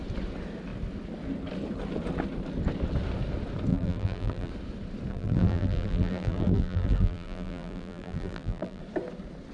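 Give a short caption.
Wind buffeting the microphone over the rumble and rattle of a mountain bike rolling along a dirt trail.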